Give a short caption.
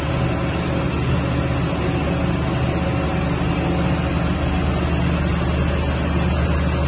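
Electric motors of a stainless-steel 1000-litre homogenizer mixer running with a steady hum and held tones.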